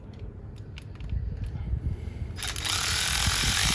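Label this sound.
ratchet wrench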